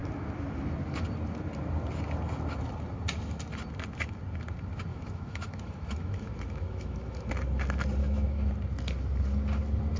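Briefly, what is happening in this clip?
Green luffa skin being peeled off by hand, with scattered faint crackles, scrapes and clicks as the wet skin tears away from the fibres.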